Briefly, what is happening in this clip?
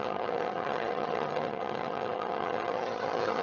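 Benchtop drill press starting suddenly and running steadily, its bit boring into a small block of red angsana (sono kembang) wood with a steady motor tone under the rasp of cutting.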